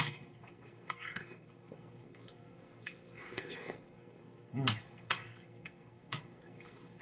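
Metal spoon and chopsticks clicking against a ceramic bowl of curry rice during a meal: scattered sharp clicks, about seven of them, with a brief eating sound near the middle as a mouthful is taken.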